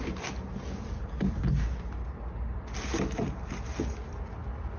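A few short, dull knocks in a quiet room, two close together about one and a half seconds in and two more about three seconds in, over a steady low rumble.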